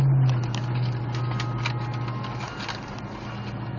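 A car driving, heard from inside the cabin by a dashcam: a steady low drone that eases off after the first couple of seconds, with many small irregular clicks and rattles over it.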